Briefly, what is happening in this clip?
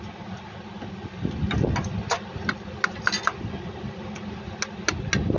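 Ball-peen hammer tapping a metal drift to drive the front crankshaft oil seal into the front cover of a KTA50 Cummins engine.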